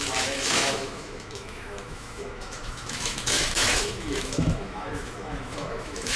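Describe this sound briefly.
Foil trading-card pack wrappers being torn open and crinkled.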